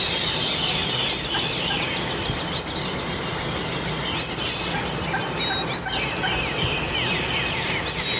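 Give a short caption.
Wild birds calling.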